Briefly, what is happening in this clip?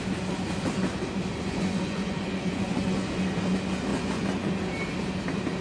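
Empty covered grain hopper cars of a long freight train rolling steadily past, steel wheels clattering over the rails with a constant low drone.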